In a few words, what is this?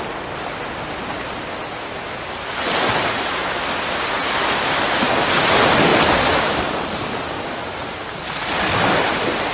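sea waves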